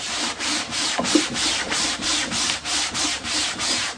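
Cloth rubbing back and forth over a painted wooden drawer in quick, even strokes, about three a second. It is wiping the excess Dixie Dirt glaze off the paint.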